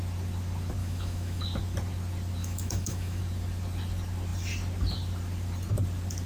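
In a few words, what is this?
mouse click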